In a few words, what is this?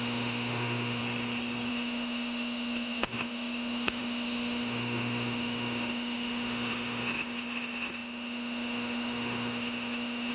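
TIG welder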